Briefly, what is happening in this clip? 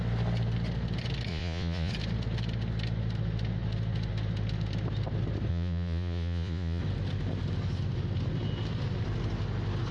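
Jeepney's diesel engine running steadily under way, heard from inside the passenger cabin as a loud, even low drone, with road noise and scattered small rattles.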